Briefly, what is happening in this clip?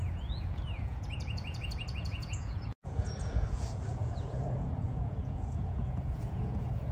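Songbirds calling over steady outdoor background noise.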